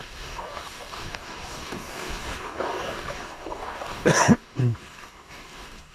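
Shallow stream water running, with a hooked trout splashing at the surface about four seconds in, a short loud splash followed by a smaller one.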